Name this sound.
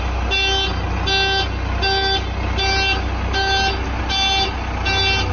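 backhoe loader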